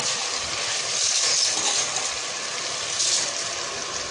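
Soaked, drained rice poured into hot oil and masala in a pressure cooker, with a soft sizzle that swells briefly twice as the rice lands.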